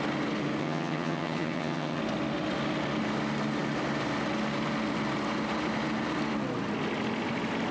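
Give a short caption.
John Deere 2305 compact tractor's three-cylinder diesel engine running steadily while the tractor drives over grass.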